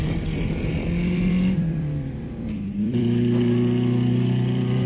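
Renault Mégane engine revving hard while the car is stuck in deep loose sand, with men pushing it from behind. The revs dip and climb again about one and a half to two and a half seconds in, then hold high and steady for about three seconds before dropping near the end.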